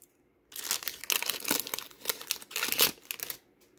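Foil wrapper of a Pokémon trading card booster pack crinkling as it is torn open and the cards are pulled out, in several rustling bursts that stop a little before the end.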